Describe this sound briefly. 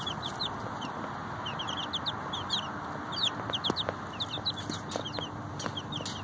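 Chicks peeping continually in short high chirps while the mother hen clucks softly among them.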